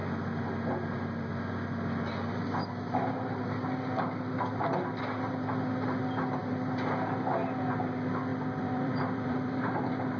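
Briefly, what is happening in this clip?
Hydraulic excavator's diesel engine running steadily.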